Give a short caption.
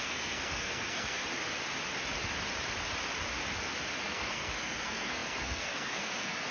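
Waterfall cascading down a rock face: a steady, even rush of falling water.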